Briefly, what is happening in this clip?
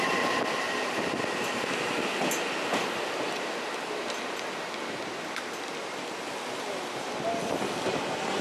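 Odakyu electric commuter trains running through the junction's points: continuous wheel clatter over rail joints.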